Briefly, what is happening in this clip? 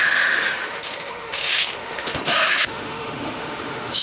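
Kitchen things being handled: a run of irregular clinks and rattles with short rushing or scraping bursts between them, as coffee-making things are got out and set up.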